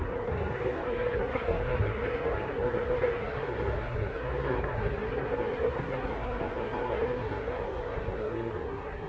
Jacksons Ln, Scarborough, UK - olivers mount road racing 2021 ...
bob smith spring cup ... F2 sidecars qualifying ... luhd pm-01 mics to zoom h5 ...
22 May 2021, ~13:00